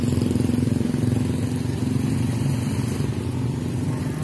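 Motorcycle engine running steadily close by, with street traffic; its hum fades out near the end.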